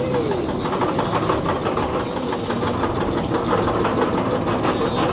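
Amusement-park ride train running on its rails: a loud, steady rumble with a fast clatter of wheels on track.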